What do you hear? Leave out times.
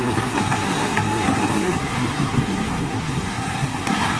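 Diesel engines of crawler bulldozers, a Caterpillar among them, running steadily at work alongside a tipping dump truck.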